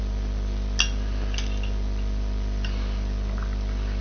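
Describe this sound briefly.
Steady low electrical hum.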